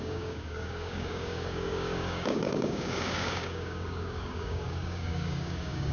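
Fireworks cake shells bursting in the distance: a quick cluster of four or five sharp bangs about two and a half seconds in, followed by a short crackling hiss, over a steady low hum.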